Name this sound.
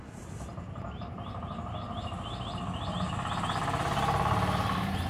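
vehicle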